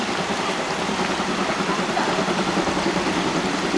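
Steam locomotives 70 083 and 41 018 working a train as it approaches from a distance: a steady rumble and hiss of exhaust, no single beats standing out.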